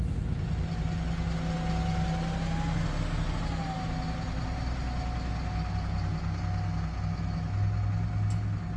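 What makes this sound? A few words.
bus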